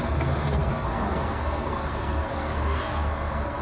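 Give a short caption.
Steady low outdoor background rumble.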